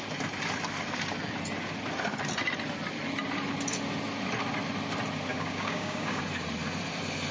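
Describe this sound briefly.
SANY hydraulic crawler excavator's diesel engine running steadily under load while it digs soil and dumps bucketloads into a dump truck bed. Scattered cracks and crunches of earth and rock are heard over the engine.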